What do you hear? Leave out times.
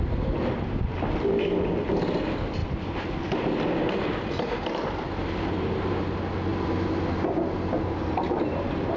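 Liebherr long-reach demolition excavator working, its engine and hydraulics running with a steady drone. Its demolition jaws crunch into concrete and brickwork, with scattered cracks and clatter of breaking masonry.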